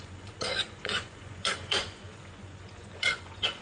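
A metal spoon stirring in a clay casserole, clinking and scraping against the pot with about eight sharp, irregular clicks.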